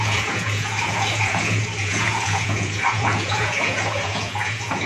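Chilli chicken and its thick sauce sizzling and bubbling in a wok as a silicone spatula stirs it, a steady crackling hiss over a low hum.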